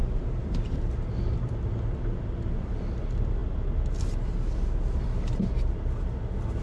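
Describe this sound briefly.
Pickup truck engines running at low speed as the trucks crawl through a flooded, overgrown trail. A steady low rumble, with a few sharp knocks scattered through it.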